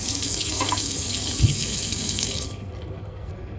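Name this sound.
water tap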